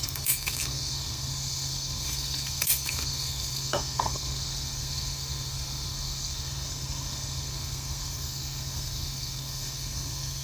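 Two sharp clicks of a small handheld paper punch cutting a snowflake from paper, about half a second in and again near three seconds in, then a lighter click about a second later. A steady hiss runs underneath.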